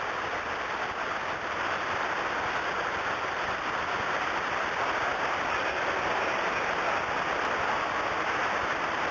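Steady rush of flowing water in a narrow canyon, an even hiss that holds unchanged throughout.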